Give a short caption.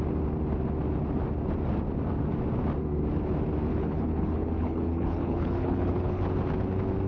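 Motorcycle engine pulling hard, heard from on the bike, with wind rushing past.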